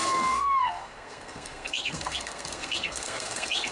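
A squeegee squeaks briefly on wet glass as a wash of noise dies away in the first second. From about two seconds in, a bird chirps several times over faint outdoor background.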